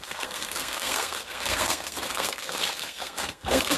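Brown kraft-paper bags holding wool roving crinkling and rustling as they are handled and rummaged through.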